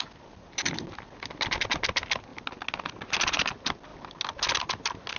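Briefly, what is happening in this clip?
Ratchet screwdriver clicking in short rapid runs, about six of them, as screws are driven into a steering wheel's hub.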